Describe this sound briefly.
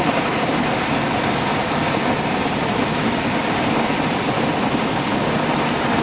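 Steady rushing of a high-pressure water jet gushing from a sheared fire hydrant.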